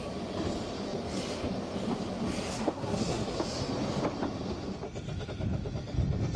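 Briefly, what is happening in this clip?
Narrow-gauge steam train, first heard riding in its carriage with the wheels clacking over the rail joints.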